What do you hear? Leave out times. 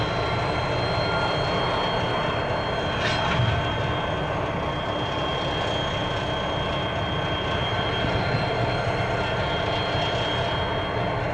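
Pacific National 81 class diesel-electric locomotives idling and creeping slowly, with a steady high whine over the engine noise.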